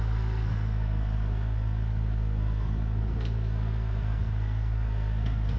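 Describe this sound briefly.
Diesel engine of a Komatsu PC60 hydraulic excavator running steadily as it works.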